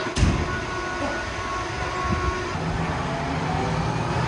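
Fire truck's diesel engine running in the apparatus bay, its low hum getting stronger from about three seconds in, with a heavy thump about half a second in.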